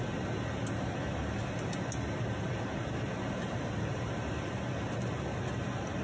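Steady low machine hum and hiss, even throughout, with a few faint light ticks.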